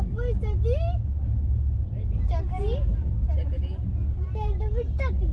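Steady low rumble of a passenger train coach running along the track, heard from inside the coach, with children's voices chattering over it.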